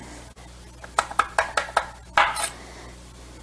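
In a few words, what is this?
knife chopping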